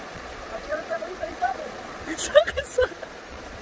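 Shallow river rapids rushing steadily over rocks, with short fragments of voices and a brief crackling burst a little past two seconds in.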